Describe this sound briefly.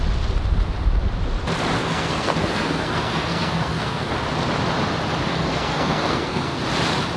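Wind buffeting the microphone over rushing inlet waves.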